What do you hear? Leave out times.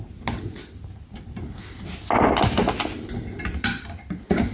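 Screwdriver and pliers prying and tearing the nickel strips off the cells of a DeWalt Flexvolt battery pack: irregular metallic clicks, scrapes and snaps, with a few louder knocks.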